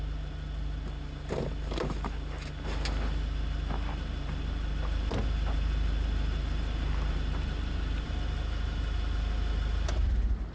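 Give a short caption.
A car engine idling with a steady low hum.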